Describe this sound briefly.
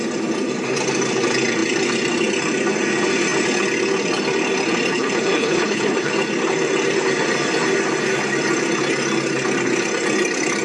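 Steady mechanical running noise with a rattling clatter, like a motor or engine running.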